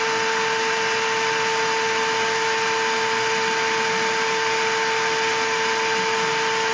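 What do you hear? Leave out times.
Shop vacuum running steadily with a constant whine, sucking engine coolant out of a snowmobile's bottom front cooler hose.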